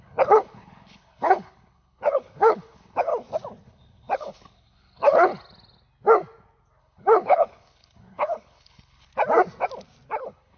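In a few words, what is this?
dog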